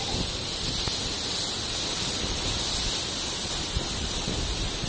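Steady rushing noise of cyclone winds, with gusts rumbling on the microphone.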